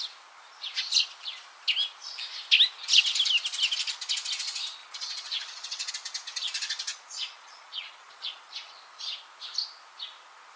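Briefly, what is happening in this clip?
Small wild birds chirping.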